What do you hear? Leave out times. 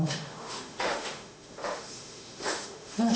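Scattered light clicks, clinks and taps of small hard painting tools being handled and set down.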